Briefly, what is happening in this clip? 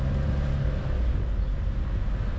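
Car driving slowly over packed snow, with steady engine and tyre noise heard from inside the car.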